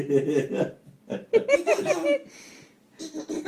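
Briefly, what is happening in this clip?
Baby laughing in bursts of belly laughs, ticklish laughter at a cat licking its toes.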